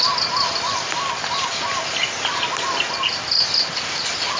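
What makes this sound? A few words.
mortar and pestle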